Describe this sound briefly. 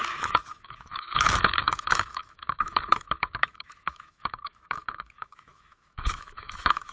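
Handling noise picked up by a Waterwolf underwater fishing camera's own microphone.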